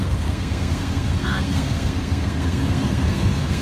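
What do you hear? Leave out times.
Cars of a loaded coal train rolling past at close range.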